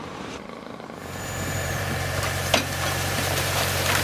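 Farm tractor engine running steadily as it tips a trailer load of household rubbish, starting about half a second in, with a sharp knock near the middle.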